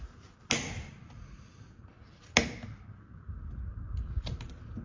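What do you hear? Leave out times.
Hoof knife paring the sole and frog of a horse's hoof.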